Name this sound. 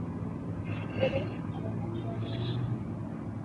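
scissors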